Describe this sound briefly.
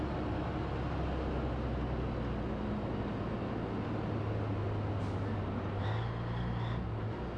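Cabover Peterbilt 362 semi's diesel engine pulling a loaded trailer.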